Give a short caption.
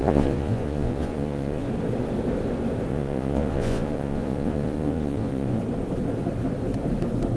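Steady road and engine noise inside a moving Honda car's cabin.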